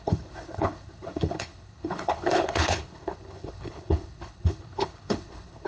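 The cover of a small homemade solder-feeder enclosure being worked loose by hand: scattered clicks, knocks and scrapes, with a cluster of louder knocks about two and a half seconds in.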